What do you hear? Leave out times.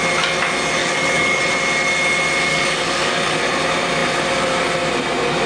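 Bandsaw running steadily as it cuts a circle out of a board blank rotated by hand on a pivot-pin jig.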